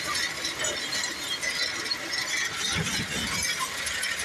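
A tractor being driven, its metal parts and canopy frame rattling and squeaking over engine and ride noise, with low knocks about two and a half seconds in.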